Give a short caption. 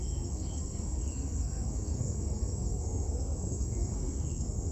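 Steady high-pitched chorus of crickets, over a low steady rumble, with scattered faint short chirps.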